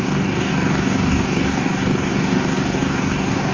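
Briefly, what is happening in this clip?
Engine-driven portable borehole drilling rig and its mud pump running steadily while the bit is cutting into the ground and drilling mud circulates.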